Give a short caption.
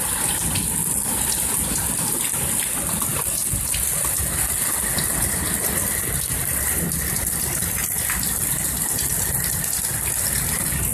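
Heavy thunderstorm rain pouring down in a steady hiss, with many close drop hits ticking against nearby surfaces.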